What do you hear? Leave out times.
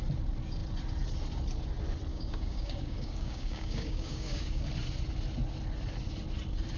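Cabin noise on the upper deck of a moving double-decker bus: a steady low rumble of engine and road noise with a constant hum running through it.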